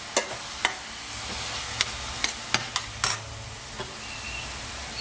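Metal spoon stirring grated zucchini in a stainless steel pan, knocking and scraping against the pan in about eight sharp clinks over the first four seconds, over a steady light sizzle of the vegetables frying on high heat.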